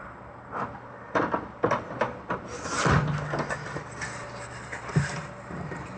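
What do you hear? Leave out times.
Foam core and mat board being handled on a work table: scattered light taps and clicks.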